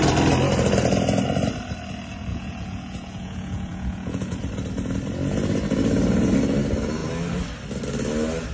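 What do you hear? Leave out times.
Yamaha YZ250X two-stroke dirt bike pulling away and riding off, its engine revving up and down.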